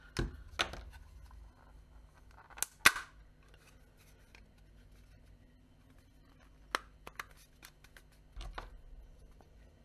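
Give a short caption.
Plastic pry tool working along the seam of a small handheld fan's plastic housing: scattered clicks and scrapes.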